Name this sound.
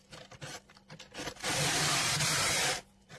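freezer frost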